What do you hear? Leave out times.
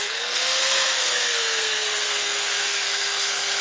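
Handheld power sander with a red sanding disc running against the wooden top of a guitar body: a steady motor whine over the hiss of abrasive on wood.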